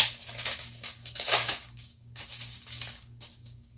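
A Pokémon booster pack's foil wrapper being torn open and crinkled in the hands, in irregular sharp bursts that are loudest in the first two seconds, then lighter rustling.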